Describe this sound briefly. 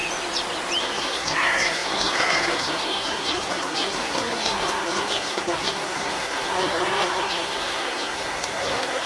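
Bumblebees and bees buzzing, a hum that wavers in pitch and swells and fades as they fly, over a continual run of short, high chirps.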